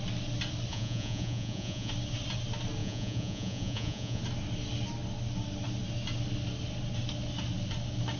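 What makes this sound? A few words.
griddle cooking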